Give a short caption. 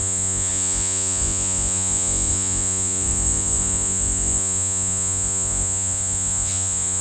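A chorus of summer insects drones steadily at one high pitch, with a low rumble underneath.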